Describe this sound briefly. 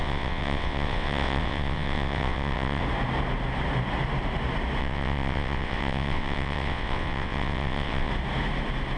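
Indoor vertical wind tunnel running: a loud, steady rush of air blowing up through the flight chamber.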